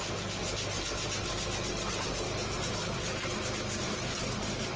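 Hands rubbing shampoo lather into a wet puppy's coat: a soft, even rubbing in quick strokes, several a second.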